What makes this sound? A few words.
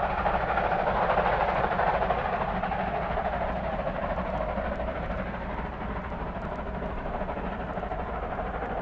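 steam locomotive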